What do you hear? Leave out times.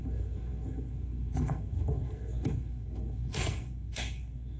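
Scattered sharp plastic clicks and taps as a DDR4 memory stick is pushed down into a motherboard DIMM slot.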